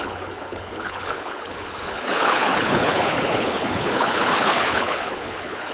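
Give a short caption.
Shallow seawater churning and washing around a foot, right at the phone's microphone.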